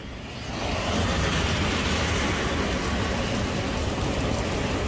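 Heavy rain pouring onto pavement and a wet road, a steady hiss that grows louder about a second in as a door is pushed open to the outside.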